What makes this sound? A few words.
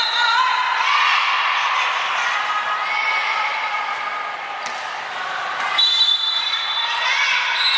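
referee whistle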